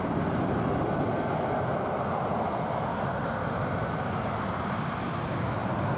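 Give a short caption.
F-35B's F135 jet engine and lift fan running at hover power, a loud steady roar that holds without a break while the jet hangs and lets down slowly in a vertical landing.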